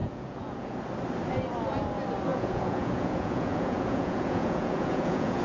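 Steady wind rushing over the camcorder microphone on the open deck of a cruise ship under way, growing slightly louder, with faint voices in the background.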